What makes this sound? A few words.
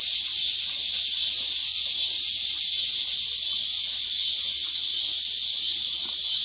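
hog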